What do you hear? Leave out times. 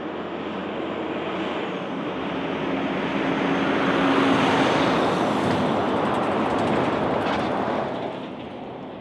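A triple road train, a diesel prime mover hauling three trailers, passing by at highway speed.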